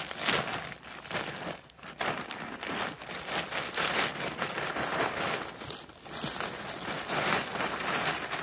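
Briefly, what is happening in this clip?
Plastic bags of black shredded mulch crinkling as they are tipped and emptied, with the mulch pouring and rustling out onto the soil. A couple of brief pauses fall in between.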